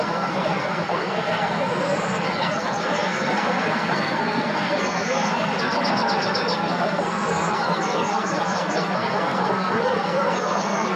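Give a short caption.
Birds singing outdoors.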